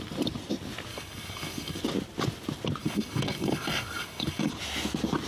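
Irregular plastic clicks and knocks with some rustling as a hand fits a new cabin air filter and the housing's plastic cover of a 2009 Volkswagen Tiguan, with one sharp knock about three seconds in.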